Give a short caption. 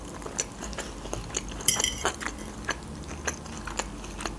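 Close-miked chewing and mouth sounds of a person eating crab stick salad from a fork, with many short sharp clicks and smacks.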